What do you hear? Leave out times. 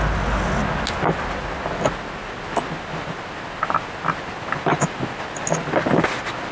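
Small metal tools and parts being handled on a wooden workbench.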